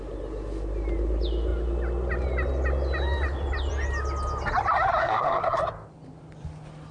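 A wild turkey tom gobbling once, loud and rattling, about four and a half seconds in, with small birds chirping before it.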